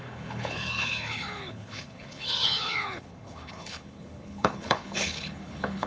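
Young cats meowing to ask for food: two drawn-out meows that fall in pitch, the second louder and higher. A few sharp clicks follow near the end.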